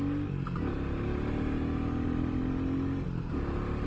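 Royal Enfield Meteor 350's single-cylinder engine accelerating through the lower gears, its note rising steadily, then dropping briefly at two upshifts, about half a second in and about three and a half seconds in, before climbing again.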